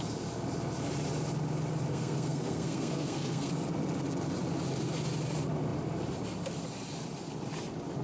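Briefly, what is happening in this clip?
Vehicle engine running while driving on a gravel road, with tyre and wind noise.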